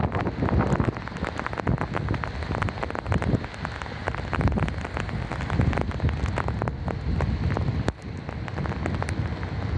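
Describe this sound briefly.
Wind gusting on the microphone over steady rain, with many small ticks of raindrops.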